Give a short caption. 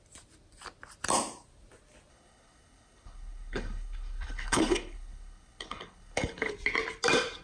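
Fingers pressing into and working slime in a glass tray: crackly, sticky squishing in three spells, with a few sharp clicks between them.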